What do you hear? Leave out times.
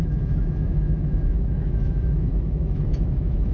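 Cabin noise of an Airbus A320-212 with CFM56 engines, heard from a window seat: a loud, steady low rumble of the engines and airframe.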